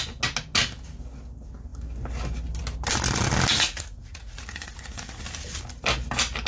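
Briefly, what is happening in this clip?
A deck of tarot cards being shuffled by hand: runs of quick sharp clicks as the cards are snapped and tapped.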